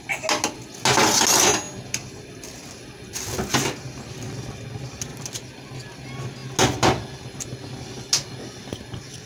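Metal spoon stirring and scraping dry whole spices around a plate, loudest a little over half a second in, with a shorter scrape after it. A few sharp clicks and knocks follow later as things are set down on the counter.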